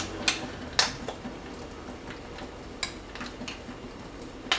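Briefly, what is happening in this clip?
A spoon clinking now and then against a glass bowl of fruit punch and ice cubes as it is stirred.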